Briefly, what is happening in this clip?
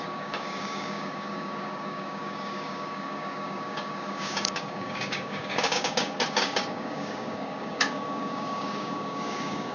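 The Ameritron AL-82 linear amplifier's cooling fan running steadily and quietly, with a faint steady whine over the hum. A few light clicks and taps come here and there.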